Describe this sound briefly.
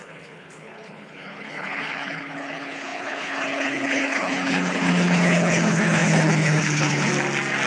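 P-51 Mustang's V-12 piston engine and propeller passing low overhead.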